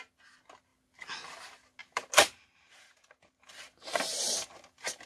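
A thin diamond-plate sheet with double-sided tape is being pressed and fitted into a plastic RC truck bed. There are a few sharp taps and clicks, the loudest about two seconds in, and two bursts of crinkling rustle, the louder near the end.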